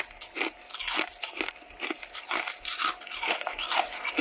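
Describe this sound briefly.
Close-miked crunching and crackling of freezer frost being bitten and chewed.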